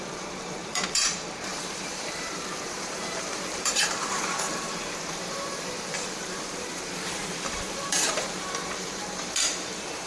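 Chicken pieces sizzling in a frying pan while a metal spatula stirs them, with several sharp scrapes and knocks of the spatula against the pan, the loudest near the end.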